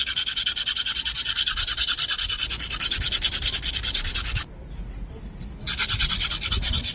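Hand file rasping against the edge of an aluminium bar in quick, even strokes, rounding off its sharp corners. The filing stops for about a second midway, then resumes.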